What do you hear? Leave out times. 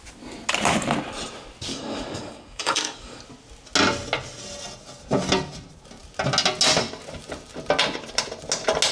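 Hands at work on wiring and a sheet-metal cover panel: scattered clicks, taps and rattles.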